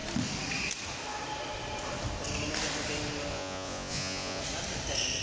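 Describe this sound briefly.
Badminton singles rally: rackets striking the shuttlecock again and again and court shoes squeaking in short high chirps on the floor as the players move.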